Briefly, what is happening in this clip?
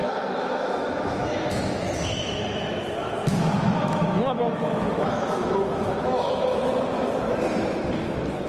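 Men's voices calling out across a large indoor sports hall, with the futsal ball thudding now and then as it is kicked. The whole sound is echoing.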